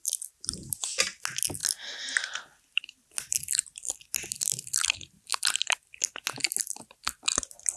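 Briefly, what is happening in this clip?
Wet mouth sounds on a binaural microphone's silicone ear: fast lip smacks, tongue clicks and sucking, very close on the microphone.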